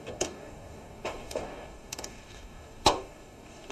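Sparse light clicks and knocks from a socket wrench on the crankshaft bolt as an engine is turned over by hand, a few quick ticks in a row about two seconds in and one louder knock just after three seconds.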